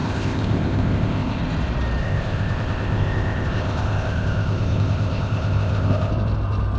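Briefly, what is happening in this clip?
Snowmobile engine running at speed under the rider.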